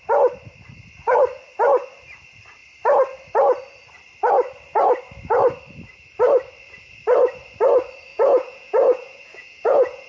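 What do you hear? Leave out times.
Black and tan coonhound barking treed at the foot of a locust tree.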